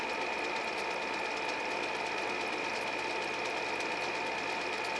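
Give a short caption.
Steady mechanical whirr of an 8 mm film projector running, with a constant high whine over it.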